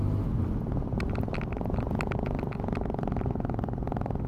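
TVS Apache RTR 200 motorcycle cruising at about 60 km/h, its single-cylinder engine running steadily under wind and road noise on a handlebar-mounted phone. A scatter of short sharp ticks sounds from about a second in.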